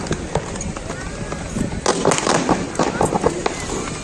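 Fireworks display: a rapid run of sharp bangs and crackles, in a cluster at the start and a denser one from about two seconds in until near the end.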